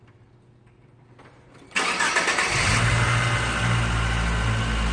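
1995 Pontiac Firefly's engine starting: about two seconds in the starter cranks briefly, the engine catches almost at once and settles into a steady idle. It is the first start after a new radiator has been fitted and filled with coolant.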